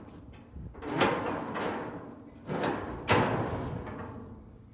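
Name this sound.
hammer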